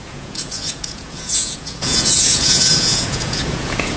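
A steel screwdriver blade held against the energized horseshoe electromagnet of a Philips Sonicare toothbrush drive, buzzing and rasping as the coil's polarity flips rapidly back and forth. A few light clicks come first, and the buzz is loudest between about two and three seconds in.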